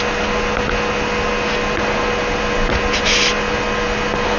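Steady electrical hum with a few scattered light clicks, a stylus tapping on a tablet screen as the pen tool is chosen, and a brief hiss about three seconds in.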